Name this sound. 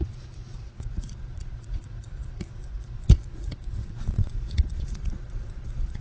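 pocket watch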